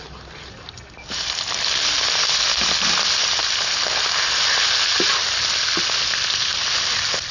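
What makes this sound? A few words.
frying food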